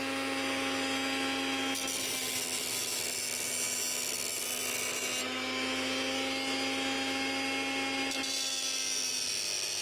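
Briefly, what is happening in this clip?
A salvaged blender motor spinning a grinding disc with a steady whine, as a steel knife blade is pressed to the disc in four passes, each pass adding a high, hissing grind.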